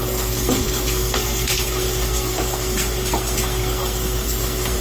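A large stockpot of meat and vegetables boiling on the stove, faint bubbling with scattered small clicks as a spoon stirs it, over a steady low hum.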